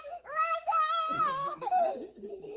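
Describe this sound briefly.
A child laughing and giggling in a high, wavering voice.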